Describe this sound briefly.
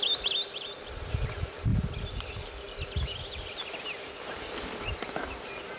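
Steady high insect trill, like a cricket.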